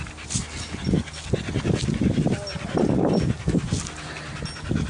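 Dogs panting after play, in quick, irregular breaths, with a sharp click about two seconds in.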